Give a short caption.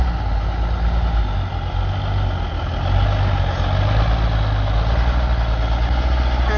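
Heavy diesel trucks pulling away one after another, engines running under load and rising in pitch as they accelerate through the gears.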